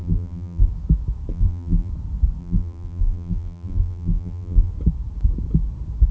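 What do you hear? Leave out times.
A resting adult heart heard through a stethoscope pressed over the aortic area.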